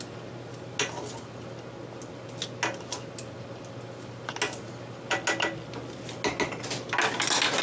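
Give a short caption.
Wooden measuring spoon clicking and tapping against a glass spice jar and a stainless steel stockpot as paprika is scooped out and added.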